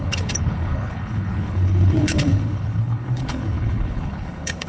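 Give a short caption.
Hand work on an engine: scattered clicks, taps and scrapes of parts and tools being handled over a low rumble.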